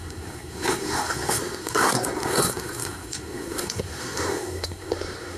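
A pocket knife slitting the clear packing tape along a cardboard box's seam: a run of sharp, irregular tearing and scraping sounds from about a half to three and a half seconds in, loudest near the middle, then fainter rustling.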